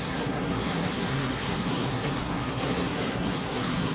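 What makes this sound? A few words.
grinding wheel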